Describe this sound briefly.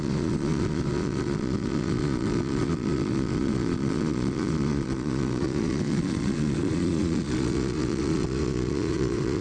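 Kawasaki KLX250SF's single-cylinder four-stroke engine, breathing through a Muzzy aftermarket exhaust, running steadily at cruising speed.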